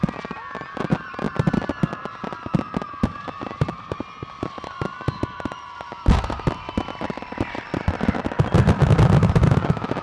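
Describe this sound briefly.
Mass launch of fireworks rockets: a dense, continuous run of bangs and crackling bursts.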